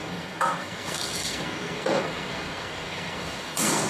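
Three sharp knocks made by hand at a gallery wall, about a second and a half apart.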